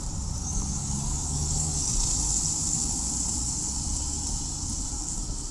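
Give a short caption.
Studebaker M29 Weasel's six-cylinder flathead engine running as the tracked carrier drives up the road.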